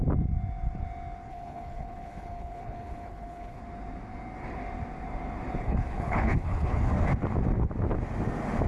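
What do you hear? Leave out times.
Sotetsu 8000 series electric train running through a station without stopping.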